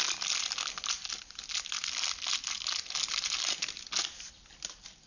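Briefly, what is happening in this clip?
A few sharp metal clicks of parts being handled.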